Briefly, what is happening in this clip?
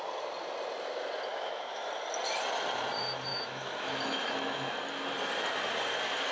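Radio-controlled scale construction machines at work.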